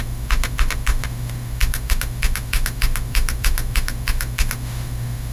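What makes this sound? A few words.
mechanical keyboard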